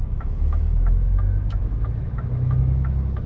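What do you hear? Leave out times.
Scania truck's diesel engine and tyres rumbling steadily, heard inside the cab while driving on a wet street.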